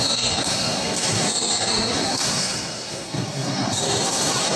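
Badminton rally in a large hall: a few sharp racket hits on the shuttlecock and short high squeaks of court shoes on the floor, with echo from the hall.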